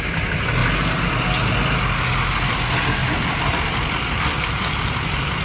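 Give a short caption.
Pickup truck's engine running at low speed with a steady low rumble as it slowly backs a livestock trailer into a building.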